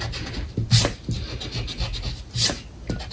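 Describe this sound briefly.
Pencil eraser rubbing stray pencil lines off a sheet of drawing paper in short, irregular scrubbing strokes, faint and scratchy.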